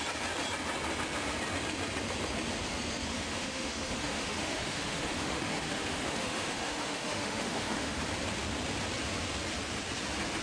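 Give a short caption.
Freight cars of a passing CSX freight train rolling by, a steady rumble of steel wheels on the rails.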